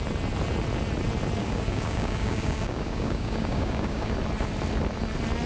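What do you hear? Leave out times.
Motorcycle engine running at a steady cruise, with wind noise over the microphone.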